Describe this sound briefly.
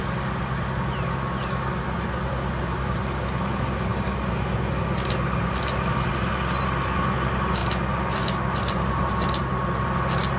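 GE 80-ton centercab diesel locomotive approaching slowly, its diesel engine running and growing steadily louder.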